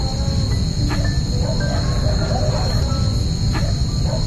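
Night chorus of crickets trilling steadily at a high pitch, with two faint knocks.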